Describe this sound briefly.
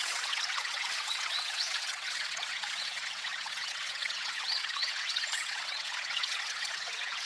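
Stream water flowing and trickling steadily.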